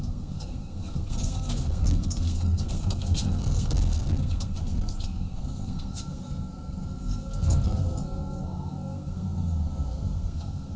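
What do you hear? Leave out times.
A 35-ton excavator's diesel engine and hydraulics running under load, heard from inside the cab.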